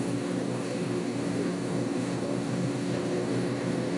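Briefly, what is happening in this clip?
Steady hum of saltwater aquarium equipment: pumps running, with several constant low tones over an even water hiss.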